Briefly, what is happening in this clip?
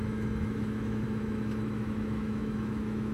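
A steady mechanical hum with a low rumble under it.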